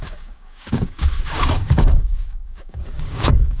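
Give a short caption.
Car doors and body panels being handled: several dull thunks and clunks with scuffing and rustling in between.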